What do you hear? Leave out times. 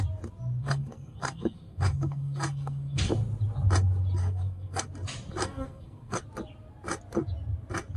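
A small kitchen knife chopping winged bean pods on a wooden cutting board.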